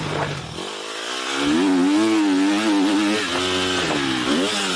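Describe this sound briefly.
GasGas motocross bike's engine under hard riding on a dirt track, its pitch climbing and falling repeatedly as the throttle is worked through the gears and corners.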